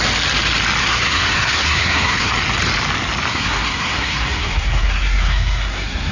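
A car driving past on a slushy, snow-covered road, its tyres hissing in the wet slush, fading as it drives away.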